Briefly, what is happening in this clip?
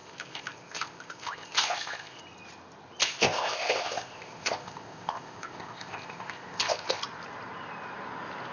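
Gloved hands splashing and rummaging in shallow brook water, pulling out debris that blocks the flow under pipes.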